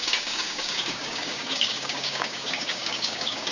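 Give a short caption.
Steady rush of running water, with small sharp clicks and snaps of a knife cutting and peeling taro stems.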